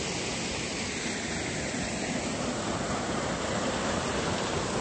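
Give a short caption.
A small waterfall on the upper Narmada, two streams pouring over rock ledges into a pool, makes a steady, even rushing of falling water.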